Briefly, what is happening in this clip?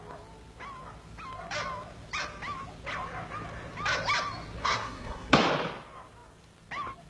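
A dog yelping and whimpering in many short, repeated calls that bend in pitch.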